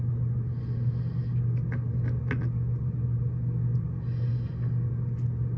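A steady low hum, with a few faint clicks about two seconds in and two short soft hisses.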